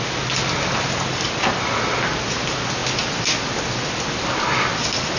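Light wooden chopsticks ticking and clicking faintly as they dig into noodles on a plastic plate: about half a dozen scattered ticks over near silence, the clearest about three seconds in.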